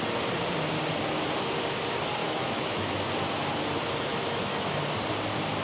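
Waterfall stream rushing steadily over rocks and rapids.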